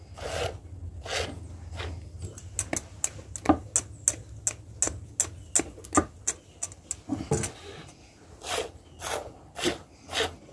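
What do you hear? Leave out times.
A goat being hand-milked into a stainless steel bowl.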